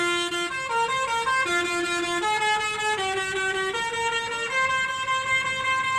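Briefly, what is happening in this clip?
Telolet horn on an ANS intercity coach playing a quick tune of short stepped notes, often two or three sounding together.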